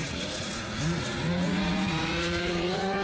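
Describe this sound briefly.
O.S. .46 two-stroke glow engine of a radio-control model plane throttling up for takeoff.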